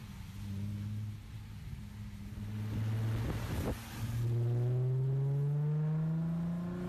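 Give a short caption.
Infiniti G35's 3.5-litre V6 exhaust with the muffler and resonators deleted, heard from inside the cabin: it runs steadily.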